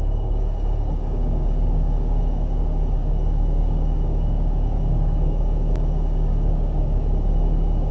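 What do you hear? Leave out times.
Jeep Wrangler engine heard from inside the cab, running at low revs as the vehicle idles and creeps forward, its hum rising and falling slightly with the throttle.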